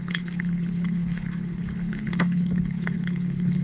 Kildonan Bay, Isle of Eigg - Pistol Shrimp, Outboard Motor & Flushing Toilet
Recorded with an Aquarian Audio H2a hydrophone and a Sound Devices MixPre-3
UK